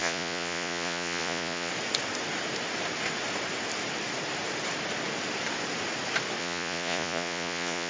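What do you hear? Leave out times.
Steady rain falling, a continuous hiss with a few scattered sharp ticks.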